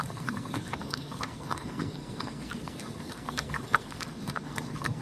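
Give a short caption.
Dog eating from a bowl of noodles.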